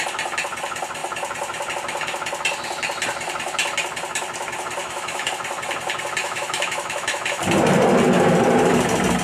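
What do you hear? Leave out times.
Model 'Minnie'-type live-steam traction engine running under steam, its flywheel turning with a rapid, steady light mechanical clatter of fine ticks.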